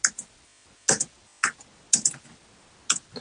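Computer keyboard keys tapped in scattered, irregular keystrokes while a line of code is typed; faint single clicks with silence between them.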